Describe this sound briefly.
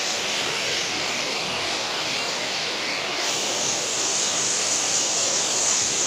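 Water pouring over a stepped concrete weir and churning in the channel below: a steady rushing noise.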